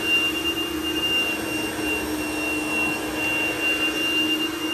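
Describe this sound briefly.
Dyson DC01 upright vacuum cleaner running steadily with a high motor whine while pushed over plush carpet. Late on there are two sharp knocks, with the whine briefly rising in pitch between them.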